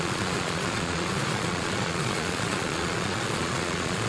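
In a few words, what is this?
river rapids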